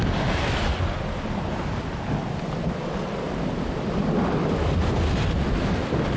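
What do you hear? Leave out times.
Sea surf washing and breaking against a rocky shoreline, swelling in several surges.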